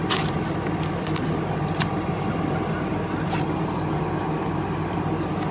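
Trading cards being handled and slid past one another by hand: a few brief soft swishes and clicks over a steady low background hum.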